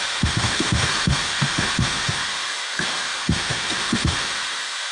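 Computer keyboard typing: irregular key clicks, several a second with short pauses, over a steady background hiss.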